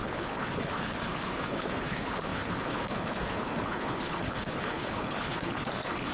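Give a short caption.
Soft, irregular clicks and scratches of Eudicella flower beetles clambering over dry leaves and moss, over a steady hiss.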